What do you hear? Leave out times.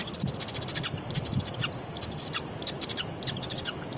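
Raptor nestlings calling.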